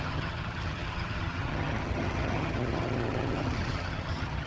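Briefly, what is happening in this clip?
Diesel engines of loaded logging trucks pulling through an intersection, with traffic around them.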